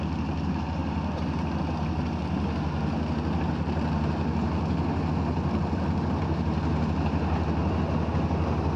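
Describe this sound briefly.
Kubota DC-35 rice combine harvester running steadily as it cuts and threshes rice, its diesel engine and machinery making a continuous hum.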